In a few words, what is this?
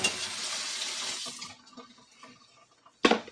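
water tap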